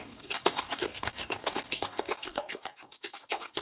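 Rapid, irregular light clicks and taps, several a second, from paint cups and tools being handled while mixing and adding paint.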